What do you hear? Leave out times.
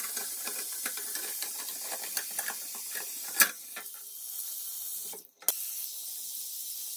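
Tap water running into a bathroom sink while rusty kerosene-lamp parts are scrubbed with a toothbrush and rinsed, with scattered knocks and clinks as the parts are handled against the basin.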